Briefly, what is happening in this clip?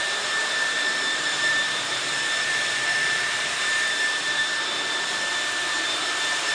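Electric leaf blower, the higher-CFM unit, running steadily at full speed while blowing water off a wet car roof: a steady high motor whine over a rush of air.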